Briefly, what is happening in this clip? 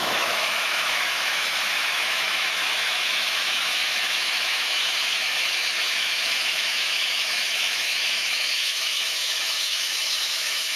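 Steam hissing steadily from the LNER Peppercorn A1 Pacific locomotive 60163 Tornado, with no exhaust beats.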